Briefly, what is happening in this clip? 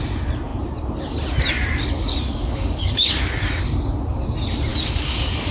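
Morning birdsong: many small bird calls throughout.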